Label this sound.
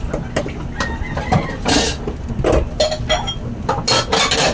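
metal clinks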